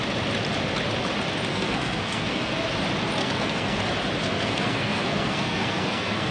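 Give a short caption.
Silk-reeling machines running in a mill: a steady, even mechanical din with faint scattered ticks.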